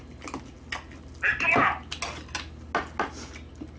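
Metal chopsticks and a spoon clicking and scraping against a griddle pan of fried rice, with many short sharp clicks and a louder scrape about one and a half seconds in.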